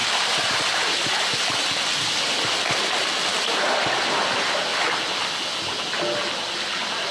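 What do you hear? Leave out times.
Water sloshing and splashing as a polar bear wrestles a blue plastic tank in its pool, with water running out of the tank.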